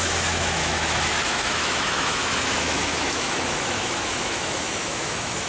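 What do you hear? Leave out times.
Steady rain falling on a garden and street.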